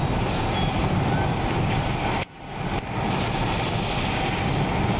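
Steady road and engine noise heard inside a moving car. The sound drops out suddenly about halfway through and swells back within half a second.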